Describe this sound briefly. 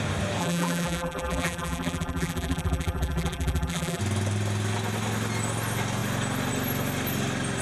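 ATV engine running loud and steady after starting.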